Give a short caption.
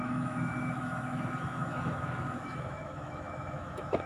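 Truck-mounted crane's diesel engine running steadily, with its warning alarm beeping at an even pace throughout.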